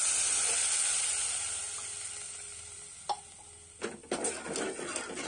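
Water poured into a pot of hot ghee-fried rice hisses and sizzles, loud at first and fading away over about four seconds. From about three and a half seconds in, a skimmer clicks and scrapes against the pot as the rice is stirred.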